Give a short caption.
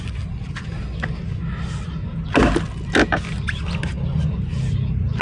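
Steel felling axe chopping into a tree trunk.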